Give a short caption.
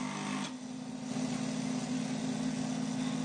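Electric scroll saw running, its reciprocating blade cutting through a mulberry wood blank: a steady motor hum with a rasping cutting noise above it that rises and falls as the wood is fed and turned.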